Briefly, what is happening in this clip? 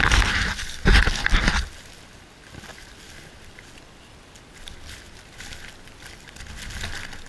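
Blizzard wind gusting over the microphone, a rough rushing noise that rises and falls in slow gusts.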